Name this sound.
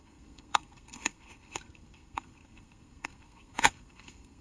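footsteps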